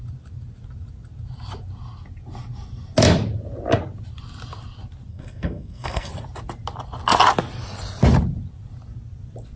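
Two sharp thunks of objects being handled and set down, about three and a half seconds in and near the end, with small clicks between; just before the second thunk, a short scraping burst as a match is struck on its matchbox.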